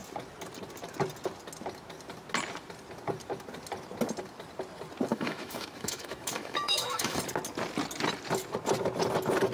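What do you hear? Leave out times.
Irregular metallic clicks, clinks and knocks of steel tools and a clamping device being handled and fitted on a steel rail.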